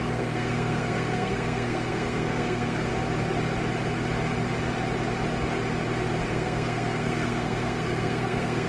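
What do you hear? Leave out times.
Electric fireplace's flame-effect unit running with a faint, steady low hum and a soft hiss.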